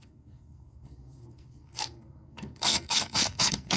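Cordless drill-driver driving a screw into 15 mm MDF in a quick series of short bursts, about six in just over a second, near the end. A single click comes about two seconds in.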